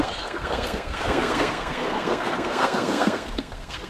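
Ocean surf washing in shallow water at the shoreline, a steady rushing noise, with wind rumbling on the microphone.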